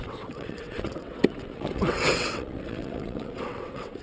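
Dirt bike rolling down a rocky dirt track: a rough low rumble with knocks and rattles from the bike over stones, and a short burst of hiss about two seconds in.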